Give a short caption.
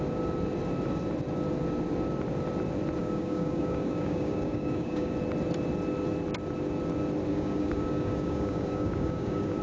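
Airbus A340-600's Rolls-Royce Trent 500 turbofans heard from the cabin over the wing, spooling up to takeoff thrust.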